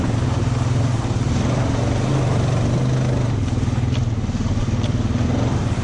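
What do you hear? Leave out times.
ATV engine running unevenly over the muddy trail.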